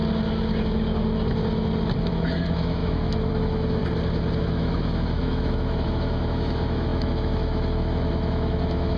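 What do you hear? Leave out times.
A passenger boat's engine running steadily, a constant hum with a few held tones throughout.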